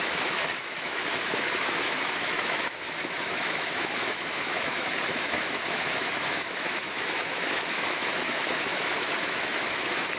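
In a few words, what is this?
waterfall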